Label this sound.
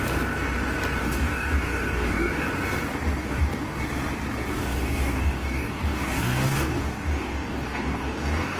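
dump truck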